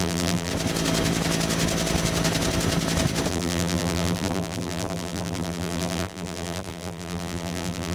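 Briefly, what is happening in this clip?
Bell UH-1B Huey helicopter in flight, heard from inside the cabin: the steady whine of its turbine engine under the fast chop of the two-bladed main rotor.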